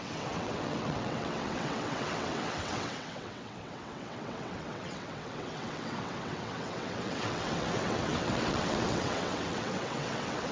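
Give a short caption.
Ocean surf.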